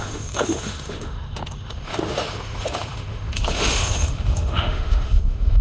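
Hooked redfish thrashing and splashing at the water's surface beside a kayak, in irregular bursts that grow more frequent and louder toward the end, over a steady low rumble.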